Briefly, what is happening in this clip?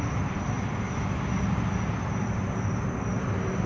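Steady hum and hiss of aquarium equipment running, with a thin steady high tone above it.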